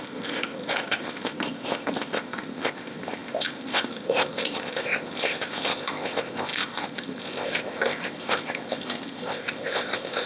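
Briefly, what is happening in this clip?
Close-miked eating sounds: wet chewing and crunching of a mouthful of spicy lime salad with raw shrimp, with frequent sharp mouth clicks.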